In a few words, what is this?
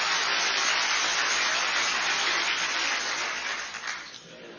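audience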